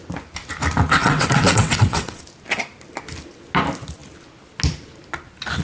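Chef's knife cutting through a whole raw fish along the backbone on a wooden cutting board, making a rough crunching and scraping of blade on flesh and bone. Two sharp knocks come later, about three and a half and four and a half seconds in.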